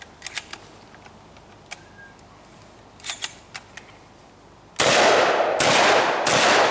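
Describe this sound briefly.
A shot-timer beep.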